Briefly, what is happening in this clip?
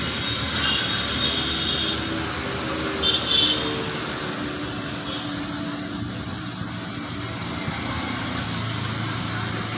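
Road traffic passing on a city road.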